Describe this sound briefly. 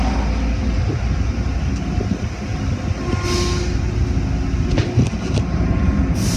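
Car wash machinery running with a steady low hum, heard from inside a car, with four short hisses of air spread through.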